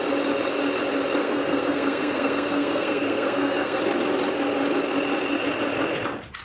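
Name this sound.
metal lathe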